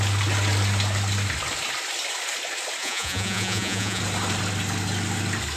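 Water pouring and churning in the wash tub of a Whirlpool Magic Clean semi-automatic twin-tub washing machine. The wash motor hums in two runs of about two seconds each, with a pause between, as the agitator turns the water.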